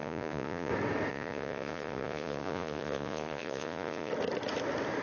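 A steady rush of wind and tyre noise from a ride on rough, cracked asphalt, with a few light rattles partway through. There is no engine sound: the electric mini bike's motor is all but silent under the wind.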